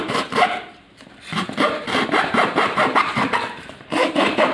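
A thin blade cutting through corrugated cardboard in quick, scratchy back-and-forth strokes. There are short pauses about a second in and again about four seconds in.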